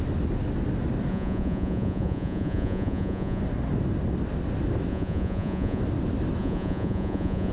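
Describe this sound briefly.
Steady road noise of a car being driven: low engine and tyre rumble mixed with wind noise.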